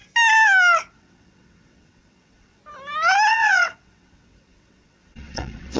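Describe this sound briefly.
Domestic cat meowing.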